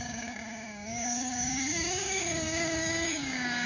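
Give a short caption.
HPI Savage X 4.6 nitro RC monster truck's small two-stroke nitro engine running hard, its pitch rising and falling again and again as the throttle is opened and closed.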